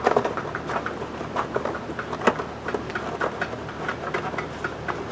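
Laces of a leather work boot being pulled loose by hand: irregular scratchy clicks and ticks as the lace slides through the eyelets and the leather flexes.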